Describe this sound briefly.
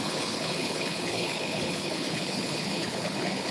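A train of steam traction engines, led by a John Fowler crane engine, working under a heavy load of about 109 tonnes as they pass close by: a loud, steady mechanical running.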